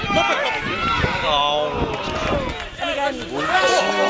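Several voices shouting and calling over one another at once, loud and overlapping, as players and spectators at a football match react to play.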